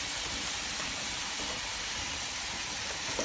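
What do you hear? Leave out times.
Automatic packing machine for 24/6 staples running, fed by a vibratory bowl feeder: a steady, loud hissing machine noise with scattered sharp clicks.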